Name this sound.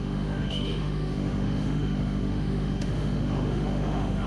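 motorcycle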